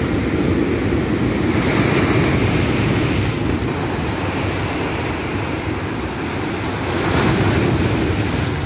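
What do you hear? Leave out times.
Rough sea surf washing over rocks: a steady rush of water, rising several times as bigger waves break.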